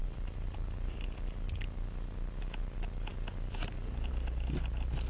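Scattered faint, light clicks and ticks of small metal tools being handled on a pocket-watch movement, at an irregular pace, over a steady low hum.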